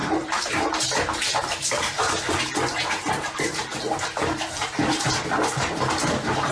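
Bathwater splashing and sloshing in a small basin of sudsy water as a cat is bathed in it, in many short, irregular splashes.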